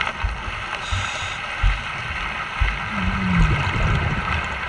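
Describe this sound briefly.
Underwater scuba breathing.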